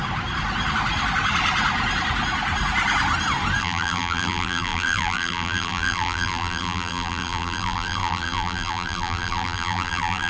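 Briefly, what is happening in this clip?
Police vehicle sirens in a convoy of police vans. They sound a fast yelp of quick up-and-down sweeps.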